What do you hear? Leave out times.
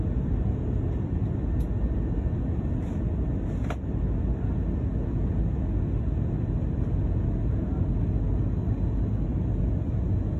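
Steady cabin noise of an Airbus A319 airliner in flight: a low, even rush of engines and airflow.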